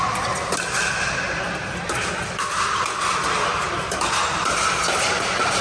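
Pickleball paddles hitting a plastic pickleball: sharp, short pops about once or twice a second as a rally is played, over a steady background hum.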